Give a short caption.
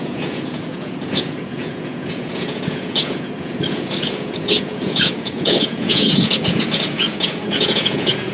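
Steady low rumble of a moving vehicle heard from inside.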